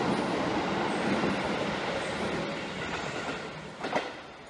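Electric commuter train running along a station platform, its running noise fading away. A short sharp knock comes about four seconds in, then a quieter steady hum.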